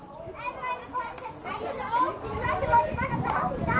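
Several people's voices talking and calling out over one another, fairly high-pitched and indistinct, with no single clear speaker.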